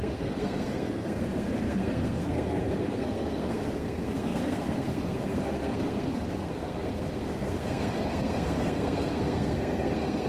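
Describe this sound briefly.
Freight cars rolling steadily past at a grade crossing: a continuous rumble of steel wheels on rail with a clickety-clack of wheels over the rail joints and crossing.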